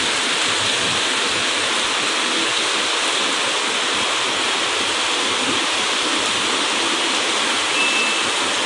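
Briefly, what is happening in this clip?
Heavy rain falling steadily on a paved street with standing water, an even hiss that does not let up.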